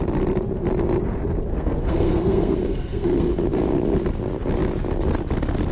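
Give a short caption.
Wind rumbling on the microphone over the steady crunching rumble of gravel bike tyres rolling along a dirt road.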